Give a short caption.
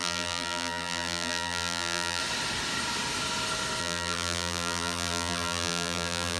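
Jet noise of a Tupolev Tu-160 bomber on its landing roll, rough with wind buffeting the microphone.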